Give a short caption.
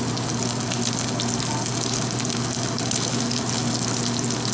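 Japanese A5 wagyu striploin sizzling in hot rendered fat in a cast-iron skillet, a steady frying hiss full of fine crackles, with an occasional sharper click.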